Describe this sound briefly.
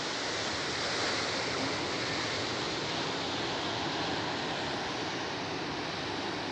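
Sea surf breaking and washing over a shore of rocks and concrete blocks, a steady rush of white water.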